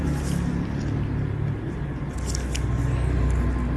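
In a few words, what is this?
rumble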